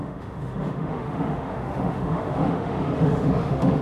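Steady low rumble of outdoor city noise, mostly distant road traffic, coming in through a window as it is opened; it grows louder over the first two seconds or so.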